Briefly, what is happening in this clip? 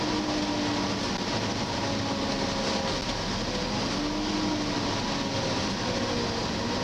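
Volvo B7LA articulated bus heard from inside while under way: its rear-mounted 7-litre six-cylinder diesel and drivetrain run with a steady drone over road rumble.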